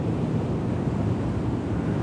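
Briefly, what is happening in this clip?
Steady rushing of sea waves and wind.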